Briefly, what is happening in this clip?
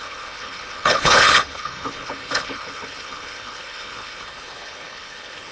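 A tiger shark biting and rubbing at a wire bait cage underwater.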